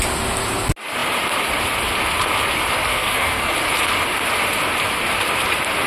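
Heavy rain pouring onto a paved street and splashing into standing water, a steady even hiss. A low rumble lies under it in the first second, and the sound drops out for an instant about a second in.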